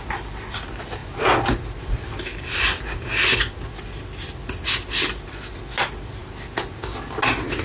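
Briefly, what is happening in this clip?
Paper rustling and pages turning as a thick handmade junk journal is leafed through, with the loose photos and paper tags tucked into it being handled.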